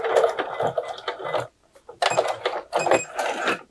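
Electric sewing machine running steadily, finishing a line of topstitching, then stopping about one and a half seconds in. After a short pause come a few light clicks and rustles.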